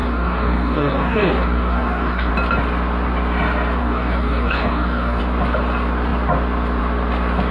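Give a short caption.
Silicone spatula folding egg whites into cake batter in a glass mixing bowl: light scrapes and scattered taps against the glass, over a steady low hum.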